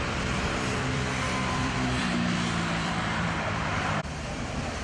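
Street traffic noise: a passing vehicle's engine hum over a steady wash of tyre and road noise, the hum shifting in pitch about two seconds in. The sound drops abruptly about four seconds in.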